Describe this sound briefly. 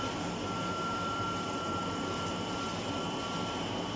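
Electric milling machine with a de-dust system running steadily while grinding powder: a dense mechanical rush with a steady high whine on top.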